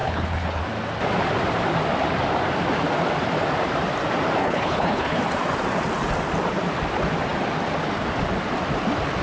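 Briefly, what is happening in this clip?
Shallow mountain creek rushing steadily over stones and gravel.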